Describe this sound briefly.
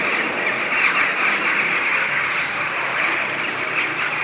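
A large flock of birds calling together in a dense, continuous chatter as they gather at dusk before roosting.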